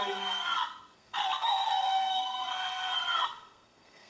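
Rooster crowing twice. A first long call ends about a second in, and a second, longer call follows and drops in pitch as it ends.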